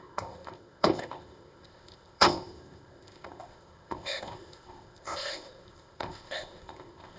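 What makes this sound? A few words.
spoon in pan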